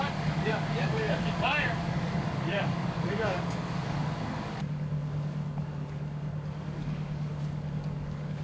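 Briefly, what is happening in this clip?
Indistinct voices of people talking over the steady drone of a boat engine.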